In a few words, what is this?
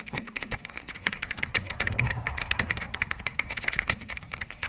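keyboard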